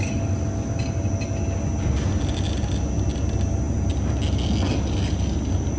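Hollow-pipe forming machine running steadily, its motor humming and steel rollers turning as a thin metal strip feeds through, with a few light clicks.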